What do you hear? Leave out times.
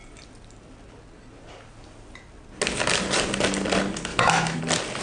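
Butter and chopped onions sizzling and frying in a frying pan.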